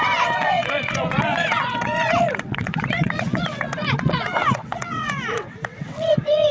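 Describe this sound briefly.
Many high voices of children and adults shouting and calling out at once during a youth soccer game, with long held shouts early on and scattered sharp clicks.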